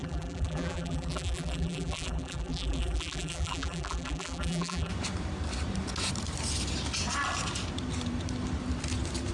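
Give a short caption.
Irregular crisp clicks and rustling of hand work, over a low steady hum.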